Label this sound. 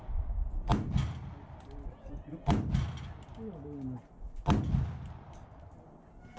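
revolver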